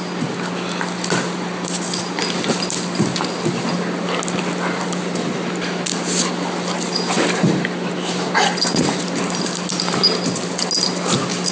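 Weimaraner play-biting and mouthing a person's hand: scattered short dog noises, snaps and clicks of the jaws and scuffling, coming thicker and louder in the second half.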